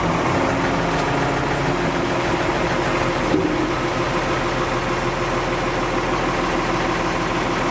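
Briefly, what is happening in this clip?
The three-cylinder diesel engine of a 1980 Ford 550 backhoe loader runs steadily as the front loader bucket is raised on its hydraulics.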